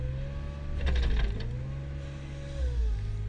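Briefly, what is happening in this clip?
Engine of a Mustang compact wheel loader working under load while pushing into a grass pile, its revs rising and falling again and again.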